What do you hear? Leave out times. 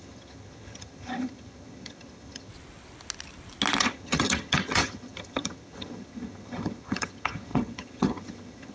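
Pens and plastic stationery clicking and knocking now and then as they are picked up and sorted on a wooden desk.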